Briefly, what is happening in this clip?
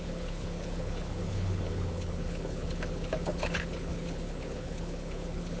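Inside a car's cabin while it waits to turn: the engine idles as a low steady hum, and the turn-signal indicator ticks. A few sharper clicks stand out.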